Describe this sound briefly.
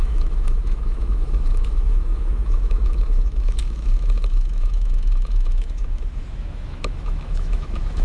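Wind rumbling on the microphone of a camera on a moving bicycle, with road noise.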